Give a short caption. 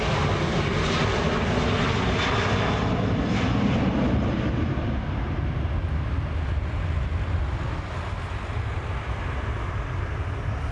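Luxair Boeing 737's twin jet engines running loud as the airliner rolls along the runway past and away, a steady high whine over a deep rumble.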